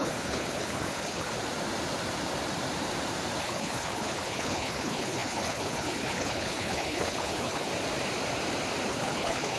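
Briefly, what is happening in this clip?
Steady rushing of falling water, an even hiss with no distinct splashes.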